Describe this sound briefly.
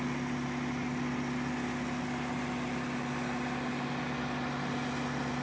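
JF 1000 tractor-driven forage harvester cutting and chopping standing oats for silage, with the tractor engine running steadily under load.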